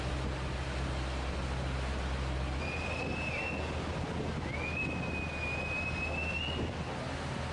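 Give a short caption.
Harbour ambience from the open deck of a ship.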